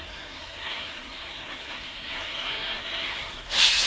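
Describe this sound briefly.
Oxy-acetylene cutting torch hissing steadily as its flame melts through an aluminium AR-15 lower receiver.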